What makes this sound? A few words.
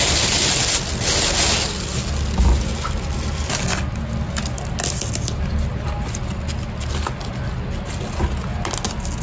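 plastic bag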